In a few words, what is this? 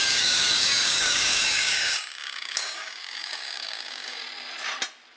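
angle grinder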